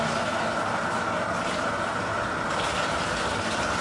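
Bathtub filling from the tap: a steady rush of running water pouring into the tub.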